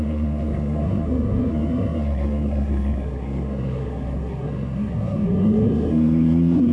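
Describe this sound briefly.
Triumph Rocket 3 GT's three-cylinder engine through a Vandemon titanium exhaust, under way on the road.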